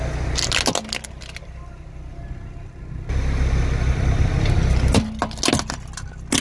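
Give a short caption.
Car tyres rolling over and crushing small plastic toys on asphalt.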